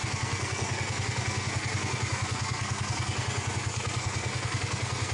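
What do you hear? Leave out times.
Single-cylinder four-stroke engine of a 2009 Kawasaki KLX250S, freshly rebuilt with a 300 big bore kit, idling steadily with an even beat while it warms up after its first start.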